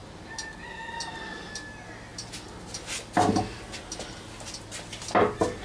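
Two sharp, loud knocks about two seconds apart, over a clock's soft steady ticking; a faint drawn-out call sounds briefly near the start.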